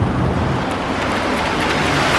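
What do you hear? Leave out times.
Vehicle engines running with road noise as a car and a light truck drive up and stop.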